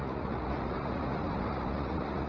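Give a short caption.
Fast-flowing, foaming river water rushing steadily, an even unbroken noise.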